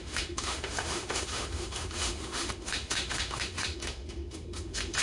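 An old toothbrush scrubbing inside a wooden bird cage between the wire bars, making a quick, irregular run of scratchy clicks as the bristles rake across the wires and floor. One louder scrape comes near the end.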